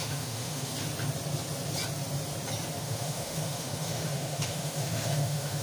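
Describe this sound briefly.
Chopped onions sizzling in hot mustard oil in a stainless steel frying pan while being fried to brown. A metal spoon stirs them, clinking against the pan now and then.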